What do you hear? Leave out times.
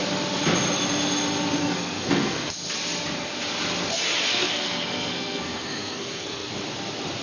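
Servo-driven Sunbun SK 140T plastic injection molding machine cycling while molding 1-litre paint buckets. It makes a steady mechanical hum and hiss, with repeated louder bursts of hissing and a few sharp clunks.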